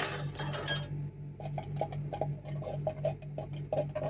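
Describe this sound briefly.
Opened tin can of coconut milk emptied into a plastic mixing bowl.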